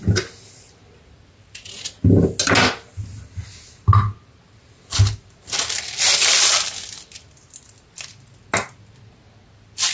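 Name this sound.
piping bag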